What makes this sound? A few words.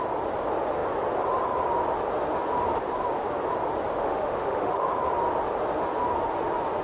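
ambient noise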